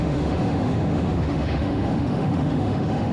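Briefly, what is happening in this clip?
Milan Metro Series 8000 train pulling out of an underground station and running away along the platform: a steady loud rumble of wheels on rail with a held electric whine, echoing in the station.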